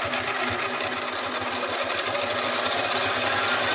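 Small metal lathe running and speeding up, a steady mechanical whirr that grows gradually louder with a faint rising whine near the end. Its spindle is spinning a NEMA 23 stepper motor that is being used as a generator.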